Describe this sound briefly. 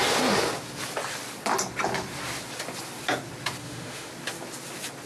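Electric dog grooming clipper running with a steady buzz.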